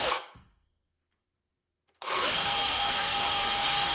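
DeWalt DCCS670X1 60V Flexvolt brushless battery chainsaw running free at full throttle, with no cut: its motor and chain whine winds down and stops about half a second in. After a pause of about two seconds it spins up again and holds a steady high whine. Pretty loud.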